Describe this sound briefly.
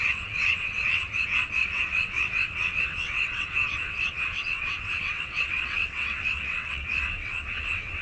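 A chorus of many frogs calling at once: an unbroken mass of fast, high-pitched pulsing calls overlapping one another.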